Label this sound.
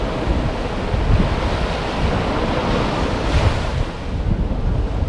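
waves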